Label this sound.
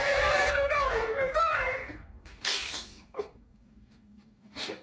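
scream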